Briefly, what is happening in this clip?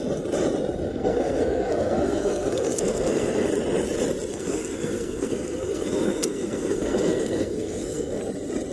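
Handheld butane torch flame burning steadily with a continuous low rushing.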